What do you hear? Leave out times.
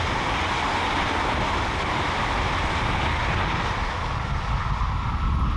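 ICE high-speed electric train passing at speed.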